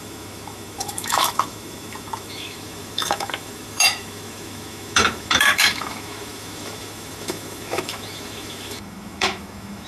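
A few short clicks and knocks of glassware with small drips of liquid, as hot water is handled in glass; the sharpest click comes about halfway through, followed by a quick run of three knocks.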